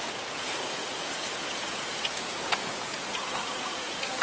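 Insect trilling, a high-pitched, rapidly pulsing sound that cuts off about three seconds in, with a fainter, lower insect trill beneath it. A faint sharp tick comes near the end.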